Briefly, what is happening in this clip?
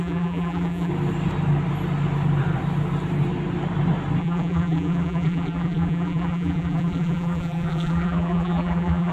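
JCB 3DX backhoe loader's diesel engine running steadily as the backhoe arm digs and dumps earth into a tipper truck.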